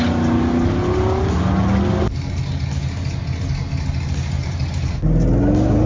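Car engines accelerating hard, heard in short clips cut together. The engine note climbs in pitch over the first two seconds, a sudden cut brings a steadier, lower engine sound, and a louder climb comes near the end before it cuts off abruptly.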